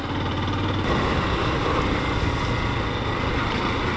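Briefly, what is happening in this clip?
Motorcycle engine running while riding, with wind rushing over the microphone.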